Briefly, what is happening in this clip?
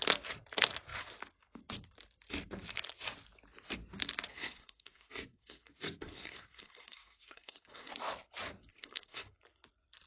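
Thick glossy slime, mixed with bits of clay and beads, being stretched and squeezed by hand.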